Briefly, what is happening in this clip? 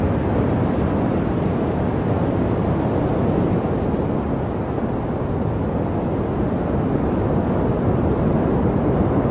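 Ocean surf rushing steadily with wind, an even, unbroken wash with no separate wave breaks standing out.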